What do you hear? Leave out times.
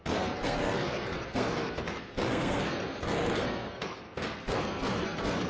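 Fireworks going off in a very loud, rapid, continuous barrage of bangs and crackles.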